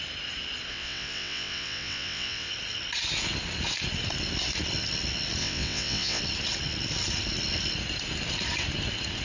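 Insects trilling steadily at a high pitch. About two and a half seconds in, a wood campfire's crackle comes in louder, with scattered snaps and one sharp pop about a second later.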